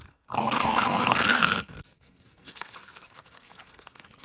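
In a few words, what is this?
dog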